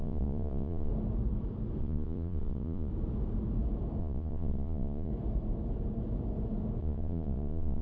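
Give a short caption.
Steady road and engine noise of a car cruising at highway speed, heard from inside the cabin, with a low hum.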